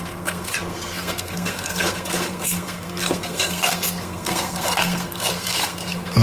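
Table knife and fork scraping and clicking against a ceramic plate while cutting through a slice of toast, in small irregular strokes. A short low hum sounds near the end.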